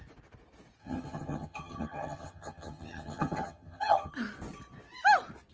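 Pet parrot hidden under a blanket giving two short chirping calls, one about three and a half seconds in and one near the end, as it bites at a butter knife. Soft knocks and fabric rustles come before the calls.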